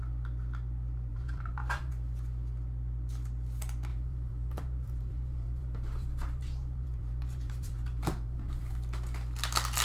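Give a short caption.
Trading-card pack wrappers crinkling and tearing open, with light clicks and rustles of cards being handled.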